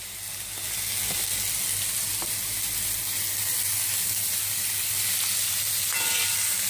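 Half-boiled carrot and potato pieces dropping into hot oil in a wok with onions and beans, sizzling; the frying hiss swells about half a second in as the vegetables go in. A few light clicks and a brief metallic ring from the spatula and steel plate near the end.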